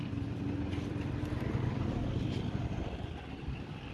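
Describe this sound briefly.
A motor vehicle engine runs close by with a steady low rumble.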